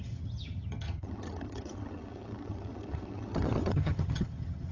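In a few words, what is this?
pry bar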